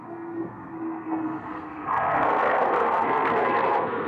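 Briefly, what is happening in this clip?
Jet noise from a Eurofighter Typhoon's twin Eurojet EJ200 turbofans in display flight.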